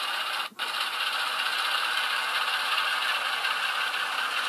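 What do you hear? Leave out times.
Hornby Class 08 model shunter's Loksound V4 sound decoder playing its diesel shunter engine sound through the model's small speaker as the locomotive runs, a steady rattling clatter.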